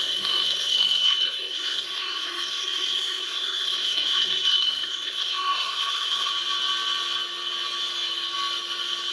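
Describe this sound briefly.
A small motor running steadily.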